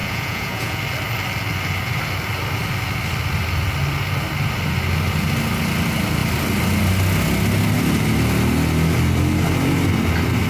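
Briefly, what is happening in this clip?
Small battery-powered nail dryer fan running steadily.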